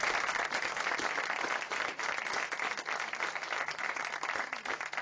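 Audience applauding: many people clapping steadily together.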